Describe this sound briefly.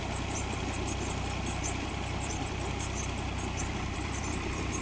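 New Holland tractor engine running steadily under load, driving the belt of a tubewell pump.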